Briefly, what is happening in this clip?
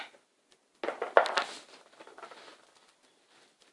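Handling noises: irregular rustling and crinkling with light knocks and taps as dollhouse pieces and fabric scraps are moved about by hand, with short quiet gaps between.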